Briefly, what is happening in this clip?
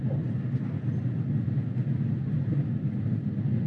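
Steady low rumble of a Shinkansen bullet train running at speed, heard from inside the passenger cabin.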